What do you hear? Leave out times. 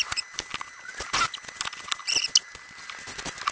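Clicks, knocks and rustling from a cordless drill and wooden planks being handled and set down on a cluttered workbench, with a few short high squeaks.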